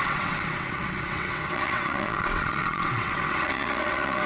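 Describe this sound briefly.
Dirt bike engine idling.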